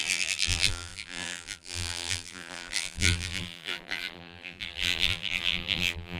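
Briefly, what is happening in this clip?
A screwdriver blade scraping dirt and old gasket residue off the sump mating flange of a Vladimirec T-25 tractor engine. It goes in runs of quick rasping strokes with short pauses between them.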